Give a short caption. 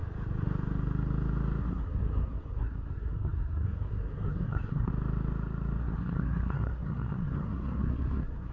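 Yamaha FZ25's single-cylinder engine running under way on the road, its note shifting up and down a few times, over a steady low rumble of wind and road.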